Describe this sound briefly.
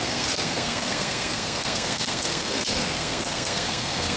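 Steady light rain falling on trees and ground, with scattered sharp drips.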